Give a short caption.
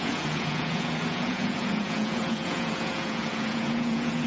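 Pickup truck engine running under load as the truck pushes through deep water.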